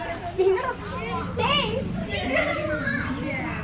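Several children's voices chattering and calling out over one another in Tamil, high-pitched and overlapping.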